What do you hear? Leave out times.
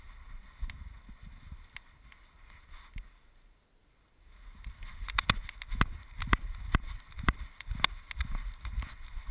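Wind rumbling on the microphone.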